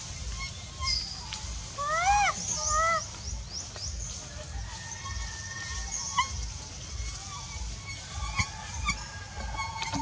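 Young macaque crying: two wavering calls about two seconds in, the first longer, each rising and then falling in pitch. The crying of an infant separated from its mother and troop.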